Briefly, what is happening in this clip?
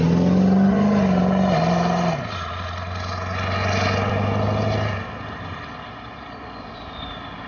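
A Ford 7.3 Powerstroke V8 turbodiesel with a 66 mm Garrett Powermax turbo, accelerating hard away.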